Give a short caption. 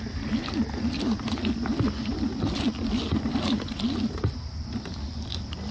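Halo Rover hoverboard's hub motors whining, the pitch rising and falling over and over as the wheels speed up and slow down, with irregular crackling from the tyres rolling through wet grass.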